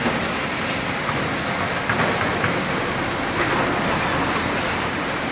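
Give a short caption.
Excavators working in demolition rubble: diesel engines running under a continuous rattling, crackling clatter of scrap iron and debris being scooped and dropped into a steel container.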